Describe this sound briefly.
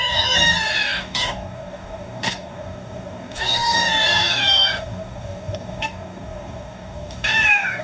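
A kitten meowing repeatedly.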